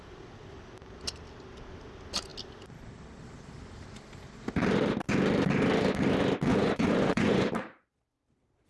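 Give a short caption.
Mallet driving a leather stitching chisel through glued layers of leather to punch stitch holes.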